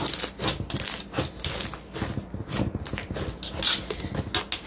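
Thick, rubbery slime with sand grains mixed in being kneaded and stretched by hand. It gives a run of irregular small crackles and pops.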